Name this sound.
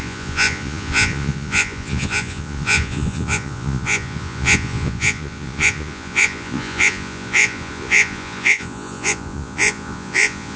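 duck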